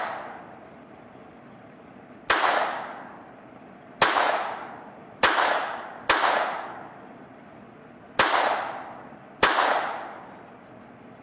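Seven single shots from a Browning Buck Mark .22 semi-automatic pistol, spaced one to two seconds apart. Each sharp crack trails off in a short echo. The last rounds left in the magazine are being fired off.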